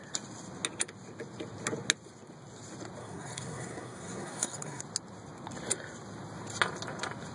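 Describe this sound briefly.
Irregular sharp metallic clicks and clinks of a ratchet being worked on the lower slider (guide pin) bolt of a BMW X3 E83's rear brake caliper as the bolt is backed out.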